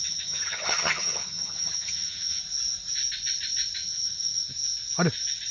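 Chorus of night insects: a steady high-pitched shrill with a rapid pulsing trill over it that comes and goes.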